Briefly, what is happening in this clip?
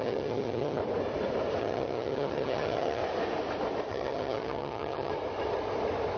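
CFR Class 64 (GM) diesel locomotive 64-1125-5 sounding its multi-tone horn.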